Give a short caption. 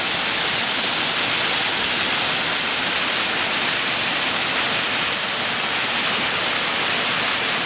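Waterfall spilling over rock ledges into a pool: a steady, even hiss of falling water.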